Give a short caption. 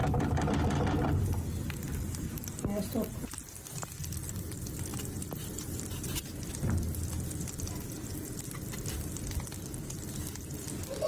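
Melted butter sizzling in a frying pan: a steady fizz with scattered small crackles and pops.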